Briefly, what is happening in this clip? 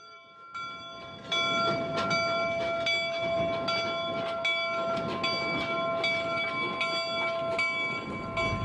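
Steam whistle of the Union Pacific No. 119 replica 4-4-0 locomotive sounding the grade-crossing signal: long, long, short, long.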